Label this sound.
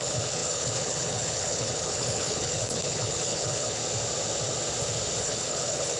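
airflow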